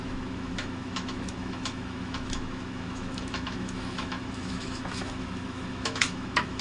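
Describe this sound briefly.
Electrical wires being worked by hand through a wooden cabin wall.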